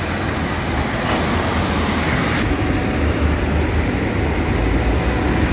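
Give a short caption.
Road traffic beside a railway line, with vehicles swelling past and a passenger train running alongside.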